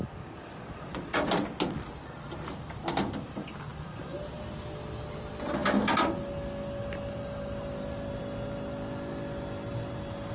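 Truck-trailer hydraulic liftgate: a few loud metal clanks from the steel platform and its chains, then its hydraulic pump motor starts and runs with a steady hum as the platform is raised.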